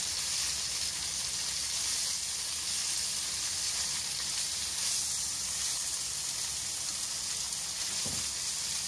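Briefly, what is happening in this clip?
Tofu cubes frying in oil in a nonstick wok over low heat: a steady sizzle.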